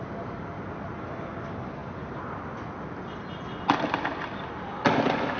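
Two sharp bangs about a second apart, the first about four seconds in, each with an echo dying away between the buildings, over a steady background rumble. They sound like fireworks or tear-gas shots fired in a street clash.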